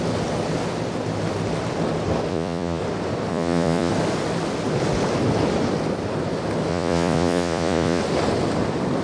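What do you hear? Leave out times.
Motor yachts running fast through rough inlet water.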